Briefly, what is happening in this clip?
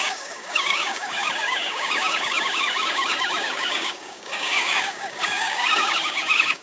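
Electric drive motors and geartrains of two RC trucks, a GMade Komodo and an HSP Pangolin, whining under load as they pull against each other on a chain in mud.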